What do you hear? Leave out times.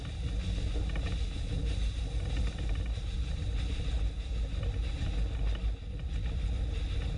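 Steam locomotive No. 41 running under way, heard from its cab: a loud, steady rumble with some hiss.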